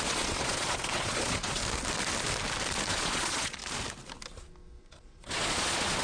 Rustling Packing Paper
Rustling around and crushing packing paper.